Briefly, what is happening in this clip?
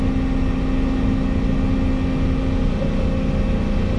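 Volvo EC220 excavator's diesel engine and hydraulics running steadily, heard from inside the cab as the machine swings a suspended pipe.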